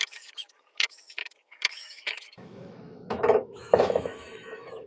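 A hand tool working on a TV's aluminium LED backlight bar and steel back panel: a quick run of sharp metallic clicks and scrapes. About halfway through a steady low hum comes in, followed by a couple of louder scrapes.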